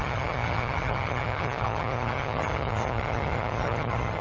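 Jet engines of a four-engined Boeing 747 airliner rolling out on the runway just after touchdown: a steady, loud rumbling roar with a faint whine on top, fading away at the very end.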